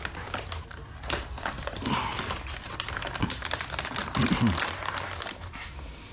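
Plastic bag crinkling and rustling as a boxed replacement AC compressor is unwrapped and pulled out of it, in a quick run of irregular crackles.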